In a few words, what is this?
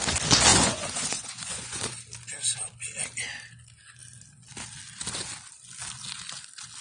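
plant rustling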